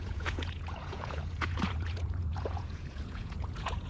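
Footsteps sloshing and splashing through shallow swamp water and mud, in irregular steps, over a low steady hum.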